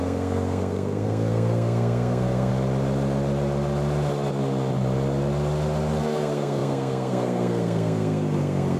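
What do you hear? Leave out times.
Honda Vario 150 scooter's single-cylinder engine revved up and down through a freshly fitted SKR aftermarket racing exhaust, rear wheel spinning free on the centre stand. There are several long rises and falls in pitch.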